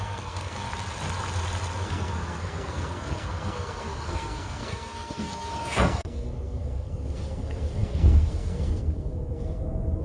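Volvo FE Electric truck driving slowly: mostly tyre and road noise with a faint steady electric whine from its motors, no engine. About five and a half seconds in, a click, then a duller low rumble with a thump a couple of seconds later.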